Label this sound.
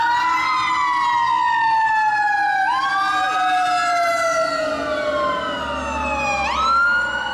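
siren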